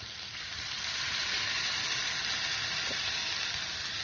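Bite-sized chicken pieces sizzling in a hot pan with a little water just added, a steady hiss that swells about a second in and then holds.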